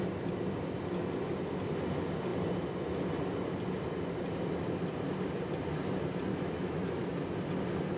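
A vehicle engine running steadily with a loud, even rumble.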